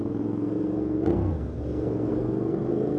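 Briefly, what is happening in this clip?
Suzuki SV650 V-twin running loud through an SP Engineering stubby GP exhaust with the baffle removed, riding in traffic.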